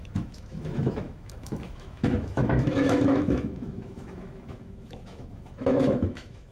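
Wooden chair legs scraping across the floor: a longer scrape about two seconds in and a shorter one near the end, among light clinks of crockery and cutlery on the table.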